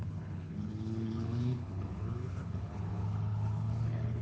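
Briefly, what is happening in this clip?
Front-wheel-drive ice race cars' engines running and revving, over a steady low drone. The pitch rises several times as cars accelerate.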